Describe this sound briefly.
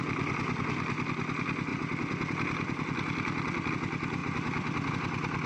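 Single-cylinder diesel engine of a homemade công nông farm truck running steadily with a rapid, even chug, pulling a full load of logs slowly over a steep dirt slope.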